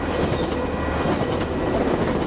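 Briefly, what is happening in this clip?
A long string of empty covered grain hopper cars rolling past at close range: a steady rumble with rhythmic wheel clatter over the rail joints.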